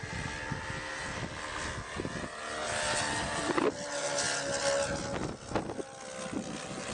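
Engines of a large radio-controlled scale model Beech 18 twin-engine aeroplane running with a steady propeller drone, growing louder about two and a half seconds in and easing off again near the end.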